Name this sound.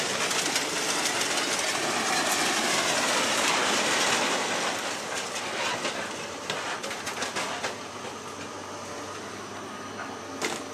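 scrap metal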